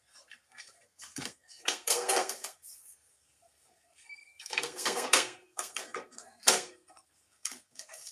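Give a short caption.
Hands working a hot-glue book-binding machine and its paper: scattered clicks and knocks of the machine's parts.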